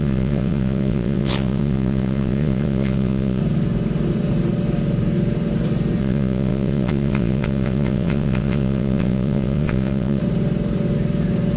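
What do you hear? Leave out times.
Engine running with a steady drone, with scattered sharp clicks and knocks as concrete trench blocks are handled and set down.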